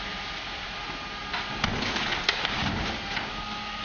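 Garbage truck's diesel engine running steadily while the Faun Variopress rear-loader lifter raises and tips a large wheeled bin. From about one and a half seconds in there is a run of clattering knocks, loudest near the middle, as the bin is tipped and emptied into the hopper.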